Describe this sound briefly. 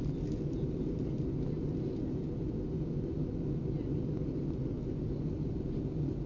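Steady low rumble of an Airbus A320 airliner's cabin in flight: engine and airflow noise heard from inside the cabin at a window seat.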